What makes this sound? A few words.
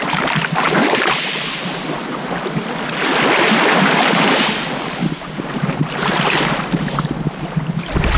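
sea waves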